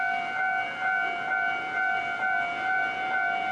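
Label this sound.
level crossing bell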